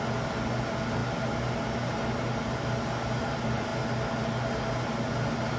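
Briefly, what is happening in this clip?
Steady hiss with a faint low hum: background noise of the recording, with no distinct sounds standing out.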